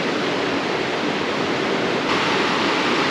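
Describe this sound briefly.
Rushing water of a fast-flowing mountain river, a steady hiss that steps quieter and louder a few times.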